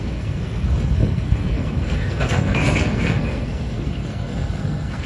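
A tractor towing a string of empty sugarcane wagons on narrow-gauge rails: low steady engine and wheel rumble, with a burst of metallic clanking and rattling from the cars about halfway through.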